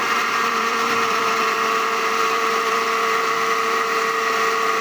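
Electric blender motor running steadily with a constant whine, grinding boiled chickpeas and their cooking water into a paste.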